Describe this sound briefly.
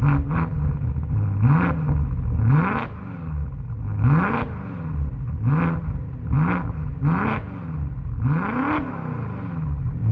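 BMW F85 X5 M's twin-turbo V8 through a Fi valvetronic cat-back exhaust with catless downpipes, revved while parked: deep and very loud.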